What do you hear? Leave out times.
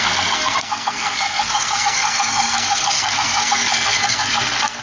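Battery-powered Trackmaster motorized Spencer toy engine running on plastic track.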